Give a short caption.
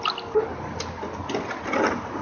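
Young raccoon wading and pawing at the water in a plastic kiddie pool: faint, scattered small splashes and drips.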